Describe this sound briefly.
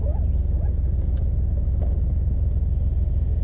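Jeep engine idling close by: a steady, loud, low rumble that holds even throughout.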